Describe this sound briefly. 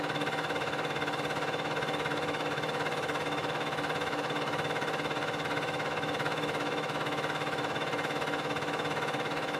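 8mm film projector running: a steady mechanical hum with several constant tones that never change. The film itself is silent, so this is the projector heard during the transfer.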